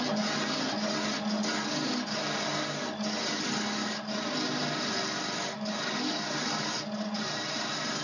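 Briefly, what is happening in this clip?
Wood lathe running with a turning tool cutting into the spinning wood blank: a dense, rough scraping of wood being cut, over the lathe's steady motor hum.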